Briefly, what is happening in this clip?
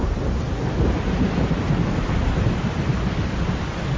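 Thunderstorm: steady rain with a low rumble of thunder underneath.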